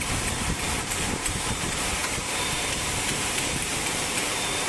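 Production-line machinery running with a steady, even rumble and faint light ticking.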